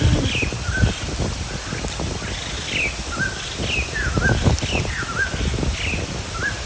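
A bird calling over and over, a falling whistled note that ends in a short upturned twist, repeated about once a second, over a low rumble of wind or handling noise.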